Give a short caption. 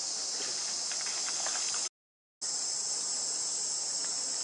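A steady, high-pitched drone of insects in the forest canopy, swelling and easing in strength.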